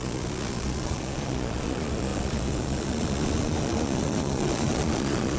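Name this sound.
ocean waves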